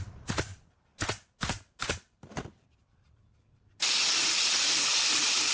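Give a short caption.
A few light wooden knocks and clicks.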